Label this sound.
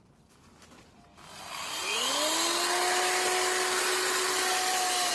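angle grinder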